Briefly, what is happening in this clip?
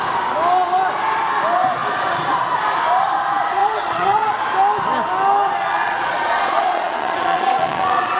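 Basketball bouncing and sneakers squeaking on a wooden gym floor during a game, with voices calling out across an echoing hall.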